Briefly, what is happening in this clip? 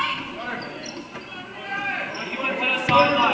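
A basketball being dribbled on a hardwood gym floor.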